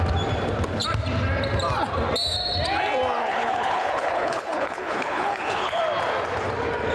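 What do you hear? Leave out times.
Live basketball game sound in a gymnasium: a ball bouncing on the hardwood court amid the voices of players and spectators, echoing in the hall.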